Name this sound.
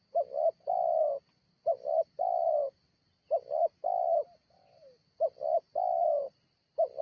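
dove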